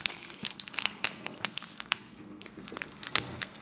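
Foil wrapper of a Pokémon Sun and Moon booster pack crinkling as it is opened by hand, a dense irregular run of sharp crackles.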